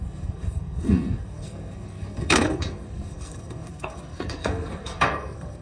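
Sheet-metal knocks and clanks from an old rat rod truck's body as its hood is handled and lifted open, with one sharp loud clank about two and a half seconds in and a few lighter clicks a little later.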